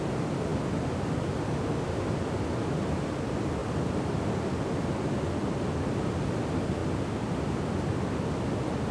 Willow River State Park - Top of Dam
Recorded from the top of the new dam at Willow River State Park